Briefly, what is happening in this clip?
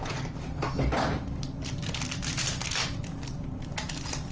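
Trading cards handled at a glass counter.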